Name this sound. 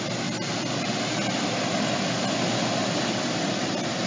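garbage truck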